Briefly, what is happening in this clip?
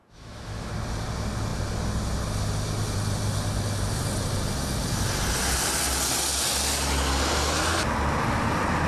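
Street traffic on an icy road.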